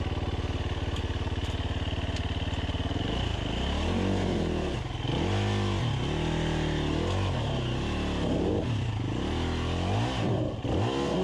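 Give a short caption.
2015 Husqvarna FE 350's single-cylinder four-stroke engine revving up and down again and again as the throttle is worked on a dirt trail.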